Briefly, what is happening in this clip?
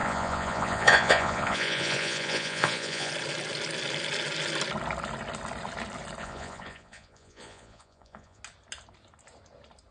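Saucepan of runner bean and dried fish curry sizzling on a gas hob while it is stirred with a wooden spoon, with a few sharp knocks of the spoon against the pot.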